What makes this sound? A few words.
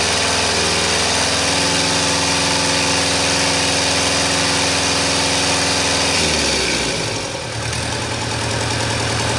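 diesel engine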